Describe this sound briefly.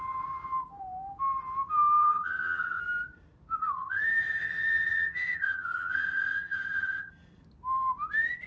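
A person whistling a slow tune.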